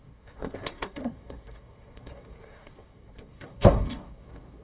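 Door hardware of a 1974 Mercury Colony Park wagon being worked: a few sharp latch clicks about a second in, then one heavy thunk near the end.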